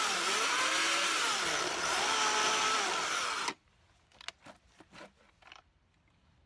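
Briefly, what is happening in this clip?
Makita chainsaw cutting into a green cherry log, its whine sagging in pitch and recovering again and again as the chain bites into the wood.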